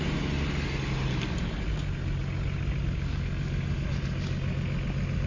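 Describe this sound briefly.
Nissan Patrol GR 4x4's engine pulling under load.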